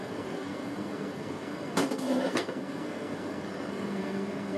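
Metal spatula knocking and scraping against a wok a few times about two seconds in, with one more click near the end, over a steady rushing kitchen noise.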